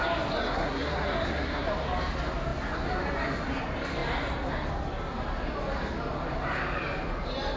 Keelung, Taiwan - inside the Visitor Center
inside the Visitor Center, Sony PCM D50 + Soundman OKM II